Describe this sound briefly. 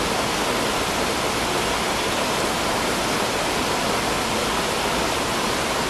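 A forest river stream rushing steadily over rocks.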